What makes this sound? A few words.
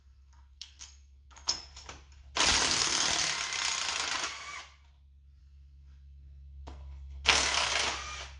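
power drill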